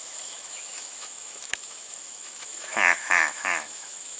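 Red junglefowl rooster held in the hand, giving three short harsh squawks in quick succession about three seconds in: distress calls of the captured bird. A single sharp click comes a little earlier.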